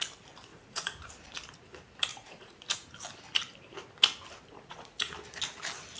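Close-miked chewing of a raw tomato slice: soft wet mouth clicks and smacks at an irregular pace, about one or two a second, the loudest a little past three and a half seconds in.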